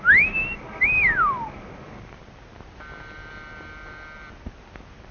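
A two-note wolf whistle: the first note rises and holds, the second rises and then falls away. A couple of seconds later, a steady electric door buzzer sounds for about a second and a half.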